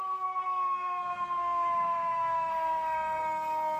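FDNY fire engine's siren sounding one long, loud wail that slowly falls in pitch.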